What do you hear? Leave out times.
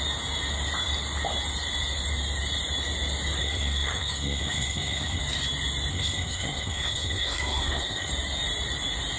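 Steady chorus of night insects such as crickets, over a low steady hum.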